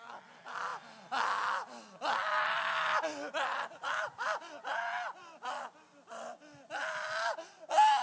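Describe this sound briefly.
A person screaming and wailing in a string of long, high-pitched cries, broken by short gasps.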